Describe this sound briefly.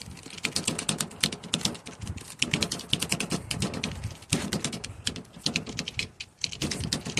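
Abrasive sanding disc scratching over a plastic headlight lens with an irregular crackle, sanding off the old oxidised surface.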